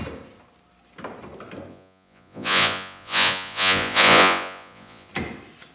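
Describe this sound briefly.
Socket wrench on a long extension tightening the bolt at the base of a snowmobile's pogo-stick ski leg. A few light metal knocks come first.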